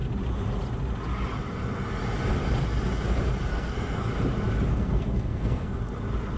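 Vehicle driving: a steady low engine and road rumble, likely a diesel, with road noise on top.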